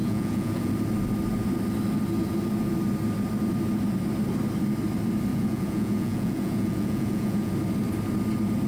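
Steady cabin noise inside a Boeing 777-300ER airliner: a low, even rumble from its GE90 engines and airflow, with a faint steady high whine over it.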